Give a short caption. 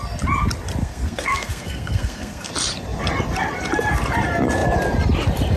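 Pot-bellied pig sow and her piglets grunting and giving short high squeaks while they root and feed in dry grass, with scattered rustles.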